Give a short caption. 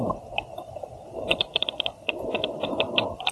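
Muffled water sounds around a camera being hauled up through the water, with irregular crackling.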